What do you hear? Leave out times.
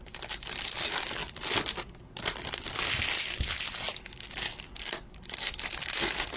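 Foil wrappers of Totally Certified basketball card packs crinkling and tearing as they are ripped open and peeled apart by hand, an irregular rustle with sharp crackles.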